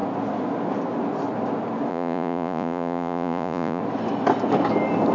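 Running noise heard aboard a JR Kyushu 103-1500 series electric motor car on a subway line: a steady rumble of wheels and motors. A couple of knocks come about four seconds in, then the running gets a little louder, with a faint high steady tone near the end.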